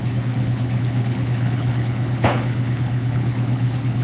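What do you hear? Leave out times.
Steady low hum from a kitchen appliance, with a faint sizzle of egg and onion frying in a nonstick pan.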